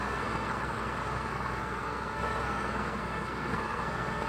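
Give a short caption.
Engine of a passenger ferry launch running steadily under way, heard on board as a constant drone with a low rumble and a steady hum.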